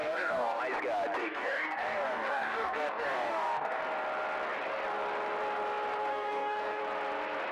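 A transmission received on a CB radio over steady hiss: wavering voice-like sounds at first, then several held steady tones, cutting off abruptly just before the end as the sending station unkeys and the receiver's squelch closes.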